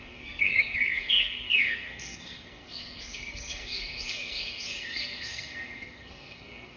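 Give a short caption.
Small birds chirping and twittering.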